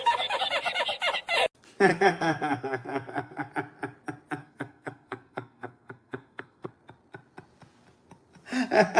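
Two men's hearty laughter, one after the other. The first laughs loudly and is cut off about one and a half seconds in. The second laughs in a long run of quick, even "ha-ha" pulses, several a second, that slowly fade, then breaks into louder laughter again near the end.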